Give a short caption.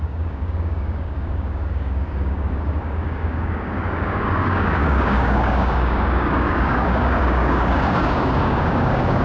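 Road traffic with heavy diesel trucks driving past one after another, each one swelling up and fading away with engine and tyre noise.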